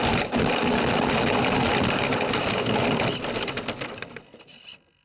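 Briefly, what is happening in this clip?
Sig Kadet Senior model plane landing dead-stick on grass, its engine stopped: airflow rushes during the glide.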